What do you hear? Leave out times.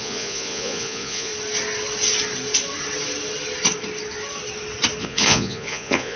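Wheat grain pouring from the spout of a large metal storage drum into a steel pot.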